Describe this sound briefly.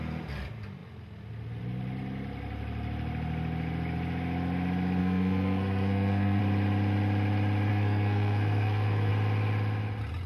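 Freshly rebuilt 1951 Studebaker Champion's flathead six-cylinder engine running and being revved, rising and falling in pitch.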